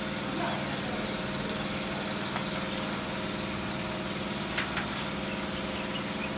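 An engine running steadily at idle, an even low drone that does not change, with a couple of faint clicks about four and a half seconds in.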